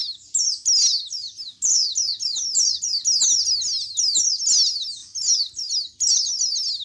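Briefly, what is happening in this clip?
A crowded cage of white-eyes (pleci) chirping together.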